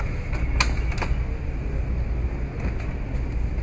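Peterbilt truck cab door latch being worked and the door pulled open: two sharp metallic clicks about a second in, a few fainter clicks around them, over a steady low rumble.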